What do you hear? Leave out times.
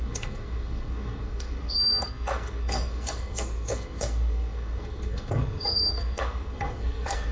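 Small tools clicking and tapping on phone parts during a repair, irregular sharp clicks over a low rumble.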